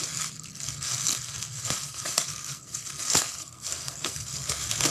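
Thin black plastic bag crinkling and crackling as it is handled and pulled open by hand, an irregular run of sharp crackles with a few louder snaps.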